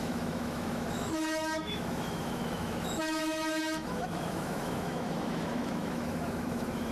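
Darjeeling Himalayan Railway toy-train locomotive sounding its whistle twice, a short blast about one and a half seconds in and a longer one about a second and a half later, over the steady low rumble of the locomotive running.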